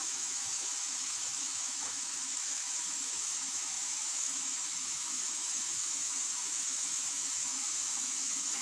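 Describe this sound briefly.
Squares of maida dough deep-frying in hot oil in a pan: a steady sizzling hiss that grows gradually louder.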